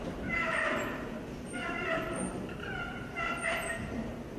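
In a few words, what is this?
voice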